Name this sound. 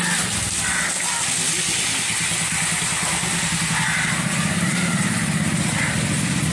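engine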